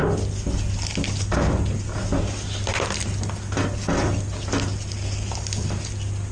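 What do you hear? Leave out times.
Handling noises from skinning a rabbit by hand on a wooden chopping board: irregular soft knocks, rubs and scrapes as the skin is pulled back off the carcass, over a steady low hum.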